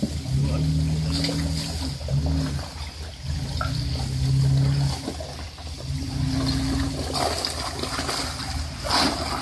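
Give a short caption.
Jeep Wrangler engine running at low speed, its note rising and falling as it crawls through a shallow rocky creek, with water splashing around the tyres.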